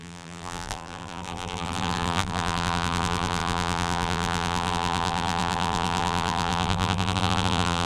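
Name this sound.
engine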